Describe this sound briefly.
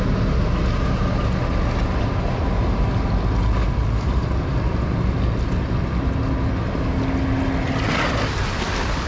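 Wind rushing on the microphone over the wash of water.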